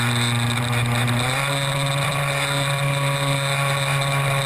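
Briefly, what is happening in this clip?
Electric motor and propeller of a Multiplex Xeno RC flying wing, heard from a camera mounted on the plane, running with a steady droning whine over rushing wind.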